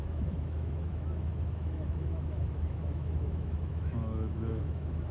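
Steady low drone of a diesel locomotive engine running. A voice is heard briefly about four seconds in.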